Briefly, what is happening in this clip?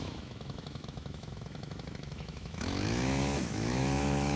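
Small gasoline lawn-equipment engines being started and revved, the pitch rising and falling in several surges.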